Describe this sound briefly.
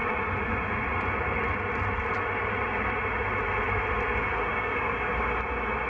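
President Lincoln II+ CB radio receiver giving out static while being tuned through the 27 MHz channels, with a run of clicks as the channels and mode are switched.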